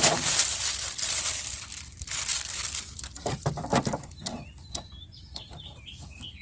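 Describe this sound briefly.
Wire-mesh crab trap being handled and baited with fish: irregular clicks and rattles of the metal frame and netting.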